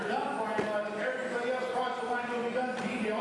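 A race announcer's voice, drawn out and indistinct, calling the race.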